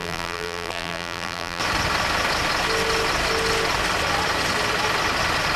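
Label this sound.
level crossing alarm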